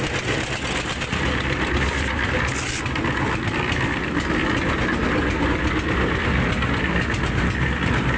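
An engine running steadily at an even speed, a constant low drone.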